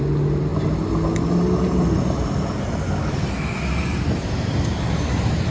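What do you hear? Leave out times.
Steady low rumble of vehicle engines and road traffic.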